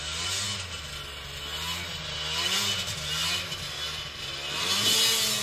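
Buran snowmobile engine revving up and down repeatedly as it breaks a trail through deep snow, rising to its loudest about five seconds in.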